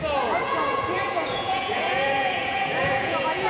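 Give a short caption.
A basketball being dribbled and bouncing on an indoor court during play, repeated thuds that echo in a large hall, with players' voices calling out.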